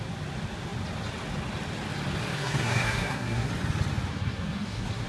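Steady low rumble of street noise, with a brief swell of hiss about two and a half seconds in.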